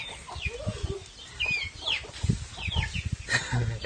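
Young chickens peeping, a run of short chirps that fall in pitch, with a few soft low thumps among them.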